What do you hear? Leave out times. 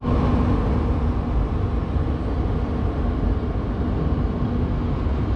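Wind buffeting the microphone, a loud uneven low rumble over a faint steady hum.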